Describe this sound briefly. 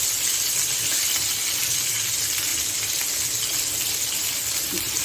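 Chicken pieces frying in oil in a cast-iron grill pan, with a steady sizzle.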